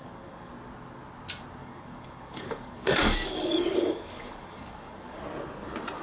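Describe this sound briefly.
A clamshell heat press with a slide-out drawer being worked by hand.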